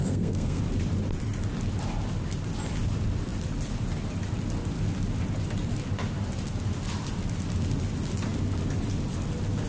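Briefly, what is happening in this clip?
Hailstones and rain falling on a concrete yard.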